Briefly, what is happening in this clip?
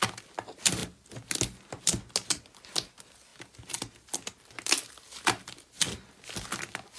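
Thick, air-bubbled green slime pressed and kneaded by hand in a plastic tub, giving a dense, irregular crackling of small pops and clicks as trapped air bubbles burst.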